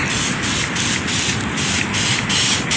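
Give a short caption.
Steady hiss of liquid being sprayed.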